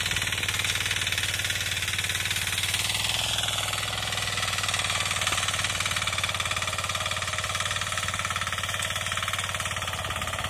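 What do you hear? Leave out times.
Kisan Kraft KK-IC 400D power weeder's 9 hp diesel engine running steadily under load as its tines work the soil between cotton rows.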